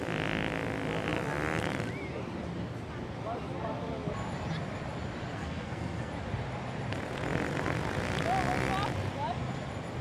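Two drawn-out fake fart noises from a prank, each lasting about two seconds: one just after the start and one near the end.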